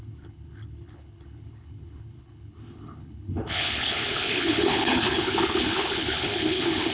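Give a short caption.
A Merkur Futur safety razor scraping through lathered stubble in short, regular strokes.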